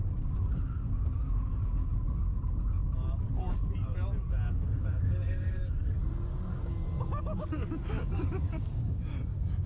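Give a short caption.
Chevrolet Cobalt fitted with two electric turbochargers, heard from inside the cabin while driving on a track: a steady, loud engine and road rumble, with voices and laughter over it.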